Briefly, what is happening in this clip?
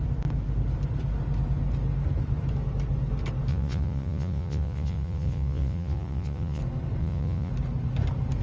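Steady low rumble of a semi-truck's engine and tyres on a wet road, heard from inside the cab, with a hiss of water spray.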